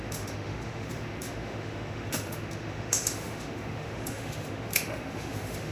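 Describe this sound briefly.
Close-up eating sounds: scattered soft, wet mouth clicks and smacks as fingers are licked clean of soup, over a low steady hum.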